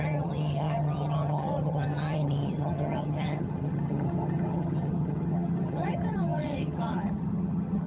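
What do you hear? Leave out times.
Cabin of a 2017 New Flyer XD40 diesel city bus under way: the steady drone of its engine and drivetrain.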